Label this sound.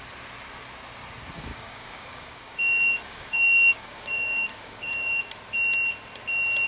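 reversing alarm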